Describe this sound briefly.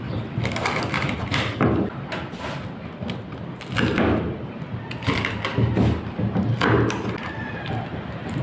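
A knife chopping crispy fried pork belly on a wooden board: irregular thuds and cracks as the blade goes through the crackling skin.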